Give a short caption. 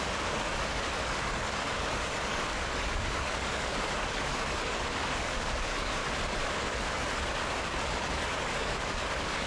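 Steady rush of the river Gacka's water near its source, flowing fast over falls or rapids.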